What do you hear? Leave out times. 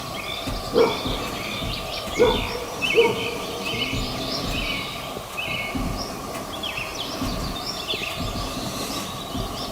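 Songbirds singing and chirping.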